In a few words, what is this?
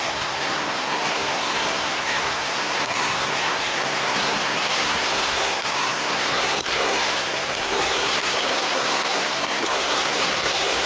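swimming splashes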